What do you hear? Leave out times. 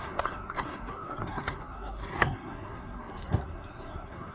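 Samoyed biting and chewing a raw cucumber: irregular crisp crunches.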